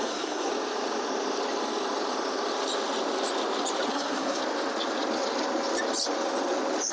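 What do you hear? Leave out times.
The diesel engine of a 4x4 self-loading concrete mixer runs steadily as the machine manoeuvres.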